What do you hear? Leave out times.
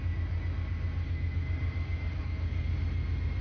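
Class 56 diesel-electric locomotive, with its Ruston-Paxman 16-cylinder engine, pulling away under power with a heavy low throb. A high whistle climbs steadily in pitch throughout as the engine works harder.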